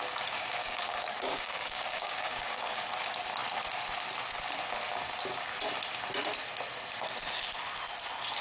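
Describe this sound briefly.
Layered flour-and-water pancake dough (Mongolian dalan davhar gambir) frying in hot oil in a stainless steel pan.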